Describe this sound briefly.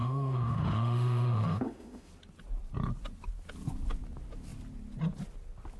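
Pigs grunting: two short grunts.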